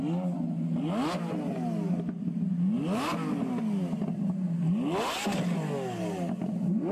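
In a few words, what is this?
sports car engine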